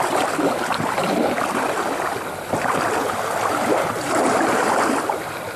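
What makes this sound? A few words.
waves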